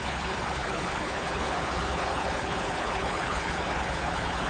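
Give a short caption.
Large diesel truck engine idling steadily, a low even hum.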